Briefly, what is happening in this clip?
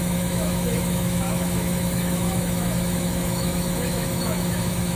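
SNK HPS-120B five-axis CNC horizontal profiler running under coolant: a steady hum with a low tone and an even spray-like hiss, without breaks.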